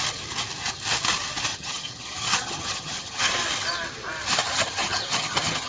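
Thin plastic bag crinkling and rustling in irregular crackles as it is handled and opened.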